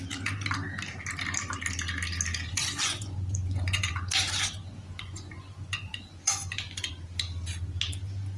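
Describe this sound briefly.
A metal spoon scraping and tapping against a steel tea strainer as soaked tamarind pulp is pressed through it: scattered short clicks and scrapes.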